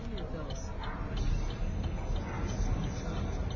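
Steady low rumble of a vehicle moving, heard from inside the cabin, with light, fairly regular ticking.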